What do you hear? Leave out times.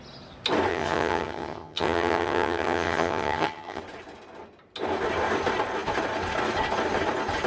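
Ford flathead V8 engine cranked by its starter.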